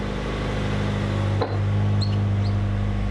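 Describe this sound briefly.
2017 Toyota 86's 2.0-litre flat-four idling steadily through a freshly fitted Invidia N1 cat-back exhaust, a deep, even note with no revving.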